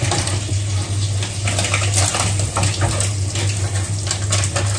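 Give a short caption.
Flour-dredged fish pieces sizzling and crackling in hot oil as they are laid into a parchment-lined frying pan, over a steady low hum.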